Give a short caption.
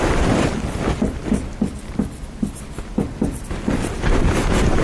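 Marker pen writing on a whiteboard: a run of short strokes and taps as an equation is written out.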